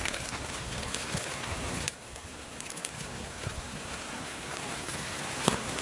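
Rain falling on a tarp: a steady hiss with many sharp drop ticks and one louder tick near the end. It turns suddenly quieter about one and a half seconds in.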